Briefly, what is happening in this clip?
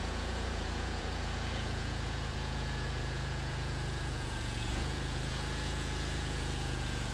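Hud-Son Oscar 336 portable bandsaw mill's small gas engine idling.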